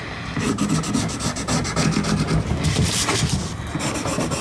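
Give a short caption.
Pencil scratching faintly over paper in quick repeated strokes while darkening traced lines.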